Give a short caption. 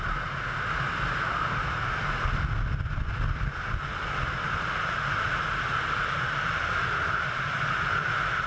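Loud, steady rushing noise of wind and slipstream on a skydiver's helmet-mounted camera, through the aircraft door and into freefall.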